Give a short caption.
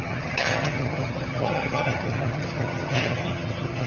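Steady low hum under constant noisy outdoor background.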